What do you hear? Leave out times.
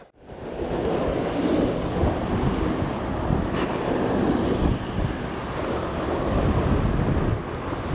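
Sea waves surging and breaking against a concrete sea wall, with wind buffeting the microphone. The wash swells and eases in irregular surges.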